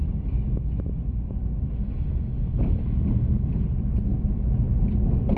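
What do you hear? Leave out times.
Pakistan Railways diesel locomotive drawing a passenger train into the station: a low engine and wheel rumble that grows steadily louder as it nears, with clicks of wheels over rail joints.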